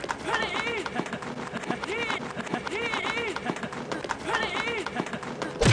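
Crowd clapping rapidly, overlaid with an edited, warped voice-like sound whose pitch swoops up and down in a repeating pattern.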